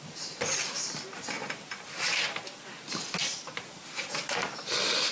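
Close rustles, scrapes and a few sharp clicks, with two short hissing bursts, the second and louder one near the end, as a beagle puppy pushes up against the phone.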